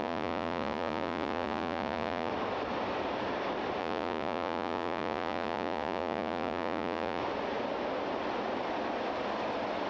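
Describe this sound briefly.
RS-25 liquid-hydrogen/liquid-oxygen rocket engine firing on a test stand: a steady, unbroken rushing noise that holds the same level throughout.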